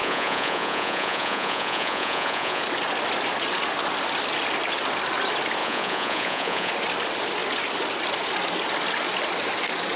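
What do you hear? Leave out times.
Steady hiss of running water.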